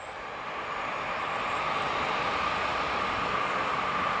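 Airbus A350-900's Rolls-Royce Trent XWB turbofans running at taxi power: a steady high whine over a rumble, growing louder over the first two seconds as the aircraft taxis closer, then holding steady.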